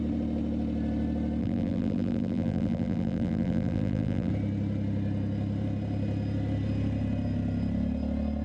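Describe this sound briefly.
Smart Fortwo's 1-litre three-cylinder engine running just after a cold start, heard through a newly fitted Solo Performance aftermarket exhaust with a little rumble to it. The note holds steady.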